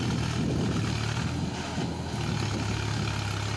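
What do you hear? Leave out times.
Sonalika tractor's diesel engine running steadily under load, driving a Shaktiman rotavator through flooded paddy mud.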